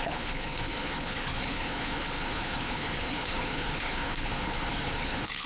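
A steady motor drone under a few light metallic clicks, with a short scraping rush just before the end.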